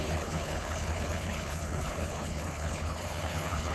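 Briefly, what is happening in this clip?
X1400 industrial multirotor drone hovering, its electric motors and propellers giving a steady drone of several held tones.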